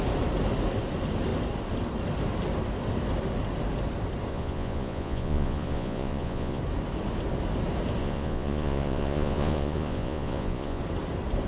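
Steady road and wind noise inside the cabin of a 2014 Subaru Crosstrek driving through strong gusting wind, picked up by the dashcam's microphone.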